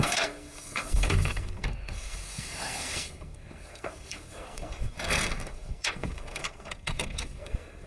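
A wooden chicken-coop door being pushed open and shut, with irregular knocks, clunks and rattles and a scraping of about a second and a half, one and a half seconds in; the loudest knock comes about four and a half seconds in.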